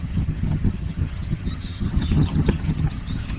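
Low, irregular thuds and rustling from cattle moving and feeding at a bush close by. From about halfway a small bird chirps in quick, short, high notes.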